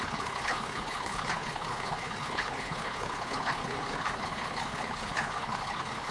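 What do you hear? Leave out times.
Steam locomotive moving slowly.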